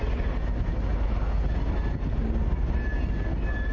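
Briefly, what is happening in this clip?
Railway coaches rolling past on the track.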